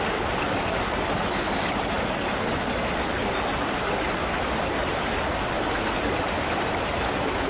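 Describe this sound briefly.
Steady rush of a fast, shallow stream running over rocks, with a small bird's high chirps a few times.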